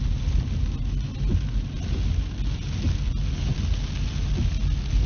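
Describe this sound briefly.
Heavy rain on a car's windshield and roof, heard from inside the moving car over a steady low road and engine rumble.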